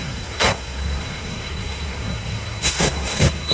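A door being opened: faint latch clicks and knocks over a low room hum. There is one click about half a second in and a quick run of clicks near the end.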